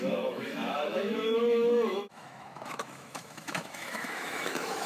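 A voice singing, ending in a long rising held note that cuts off about two seconds in. Then skateboard wheels roll on the concrete of a skatepark bowl, with several sharp clacks from the boards.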